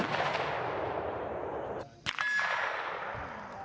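A shot or two from a semi-automatic M4 shotgun fitted with an ATI Raven stock, the report echoing away over about two seconds. About two seconds in comes a sharp crack with a short ringing tone, and near the end a single loud shot from a large-frame revolver.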